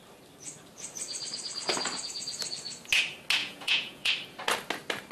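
A person whistles one high, steady note to call puppies, then snaps their fingers in a quick series of about ten sharp snaps, roughly three a second.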